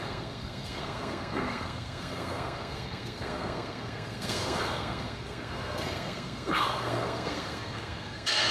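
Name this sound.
breathing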